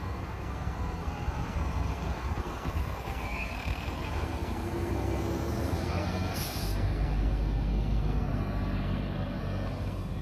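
A fire ladder truck's diesel engine runs as the truck pulls through the intersection and drives past close by, growing louder to its peak just past the middle. A short hiss of air brakes comes about six and a half seconds in.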